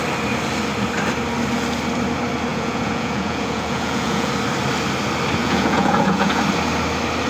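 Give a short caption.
Diesel engine of a Hyundai 220-9S crawler excavator running steadily as the machine digs with its arm and bucket.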